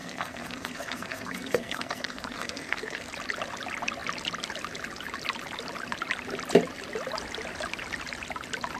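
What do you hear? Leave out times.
Paintbrush bristles scratching and dabbing flaky white primer onto a hand-made pumpkin, a faint dense run of small scratches and taps.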